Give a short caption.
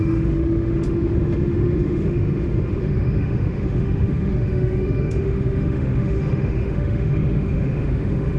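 Cabin noise inside an Embraer 190 taxiing, its twin GE CF34 turbofans running at low power: a steady rumble with several held whining tones.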